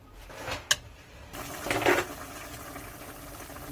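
Carrots in vinegar bubbling at a steady boil in a metal stockpot. A couple of sharp clicks come in the first second, and about a second and a half in the bubbling starts.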